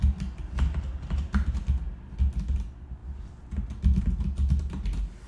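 Typing on a computer keyboard: irregular key clicks with dull thuds as a short sentence is typed, with a brief lull in the middle.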